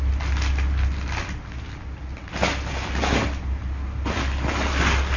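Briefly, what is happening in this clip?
Clothes and packaging being handled and sorted.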